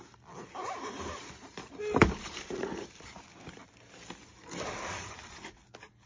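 Cardboard rustling and scraping as hands dig into a shipping carton and pull at the boxed toy set inside, with one sharp knock about two seconds in.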